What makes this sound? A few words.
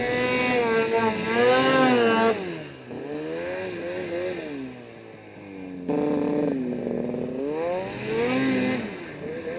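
snowmobile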